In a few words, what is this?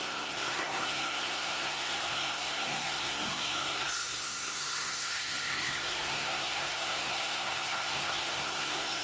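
power saw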